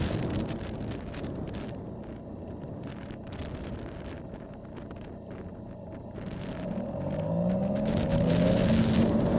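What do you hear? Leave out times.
Yamaha Tracer motorcycle engine under way, with a steady rush of noise.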